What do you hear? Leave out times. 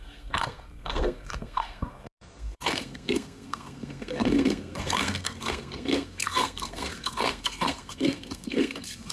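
Matcha-coated ice being bitten and crunched between the teeth: a dense run of sharp, crackling crunches.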